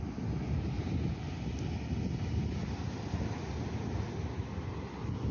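Wind buffeting the microphone in a loud, rough low rumble, with surf on the beach behind it.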